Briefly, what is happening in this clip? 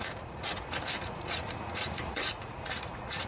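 Hand ratchet wrench clicking in quick, uneven runs as it turns bolts on a Briggs & Stratton lawnmower engine.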